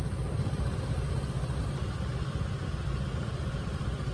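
Yamaha scooter's engine idling while stopped at a red light: a steady low rumble.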